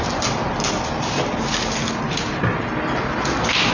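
Scissors cutting through brown pattern paper: faint, scattered snips and paper crackle, with a sharper rustle near the end.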